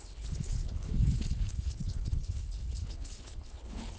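Water pouring from a plastic watering can onto the potting soil of a potted tree, a faint, uneven trickle with a low rumble underneath.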